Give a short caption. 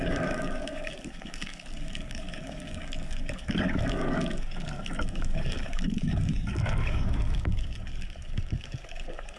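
Underwater sound picked up through an action camera's housing: shifting water noise and scattered small clicks.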